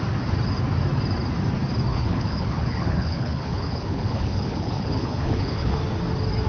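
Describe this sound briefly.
Crickets chirping faintly in a steady, even pulse over a low background rumble.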